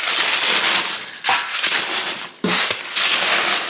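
Crinkling and rustling from a quilted leather drawstring bag being handled and opened, in several irregular bursts, with a soft knock about two and a half seconds in.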